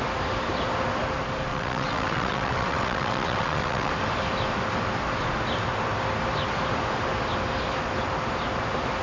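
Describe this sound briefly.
Outdoor ambience.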